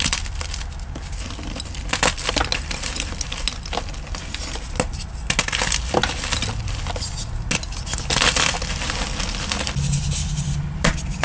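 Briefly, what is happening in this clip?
Blocks of gym chalk crushed and crumbled between the fingers: irregular dry crunching and crackling, with sharp snaps as chunks break off.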